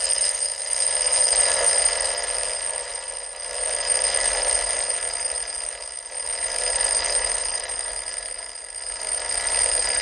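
Twin-bell alarm clock ringing continuously, cutting off suddenly near the end; three short thuds follow.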